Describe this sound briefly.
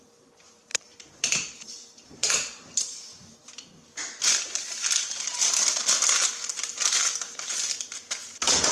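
Brown paper lunch bag being opened, handled and folded by hand: loud crinkling and rustling of stiff paper in irregular bursts, some drawn out and some quick.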